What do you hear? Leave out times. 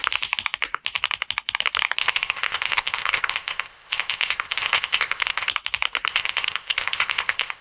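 Typing on a Mr.Suit 80 mechanical keyboard fitted with lubed and filmed Franken switches (NovelKeys New Cream stems in Cherry housings) on a PC plate with full foam and GMK keycaps. Fast runs of keystrokes broken by brief pauses.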